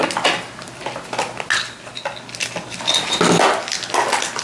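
Light clicks and taps of small hard-plastic toy pieces being handled, a toy locket being opened and its contents taken out, with the rustle of a small foil wrapper.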